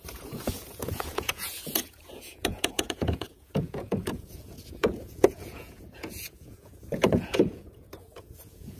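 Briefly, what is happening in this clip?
Irregular knocks, bumps and clatter of gear and hands working on a fishing kayak while line is hauled in by hand.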